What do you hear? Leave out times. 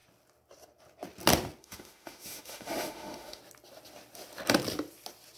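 A cardboard box being cut open with scissors and unpacked, with scattered knocks of cardboard and packing being handled.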